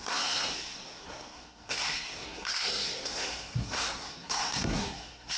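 Roller hockey play: a series of sharp cracks and knocks, about a second apart, from sticks slapping the puck and the puck striking the boards, each with a hall echo. A couple of lower, duller thumps come in the second half.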